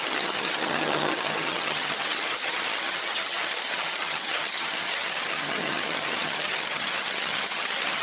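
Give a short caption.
Heavy rain pouring steadily.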